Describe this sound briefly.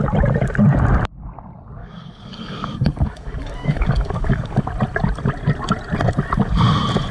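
Scuba regulator breathing underwater, heard through a camera housing: hissing inhales and gurgling bubble exhales, repeating.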